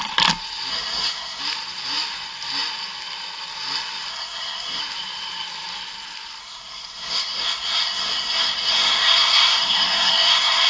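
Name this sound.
snowmobile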